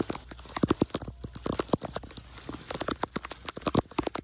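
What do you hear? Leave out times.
Rapid, irregular clicks and knocks as a gloved hand scrapes and picks leaves and debris off a metal storm drain grate.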